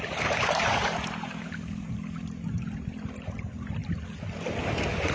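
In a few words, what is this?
wind and water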